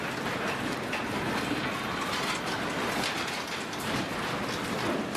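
Continuous rattling and clattering with a low rumble: an elevated station's steel platform roof and structure shaking in an earthquake.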